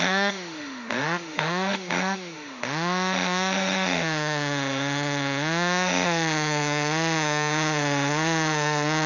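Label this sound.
chainsaw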